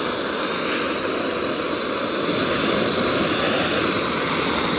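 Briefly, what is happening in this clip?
Handheld butane blowtorch on a gas canister, its flame hissing steadily while singeing the hair off a cow's head.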